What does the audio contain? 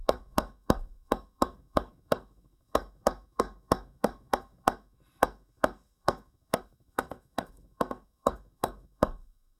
Tapping Pencil on Desk - Foley
Several seconds of tapping of pencil on desk